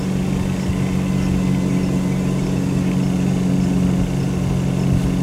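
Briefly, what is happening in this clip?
Steady low mechanical hum holding several tones.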